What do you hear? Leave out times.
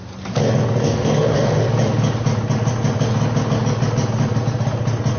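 Yamaha TZM 150's single-cylinder two-stroke engine being started: a few short bursts as it is kicked over and fires briefly.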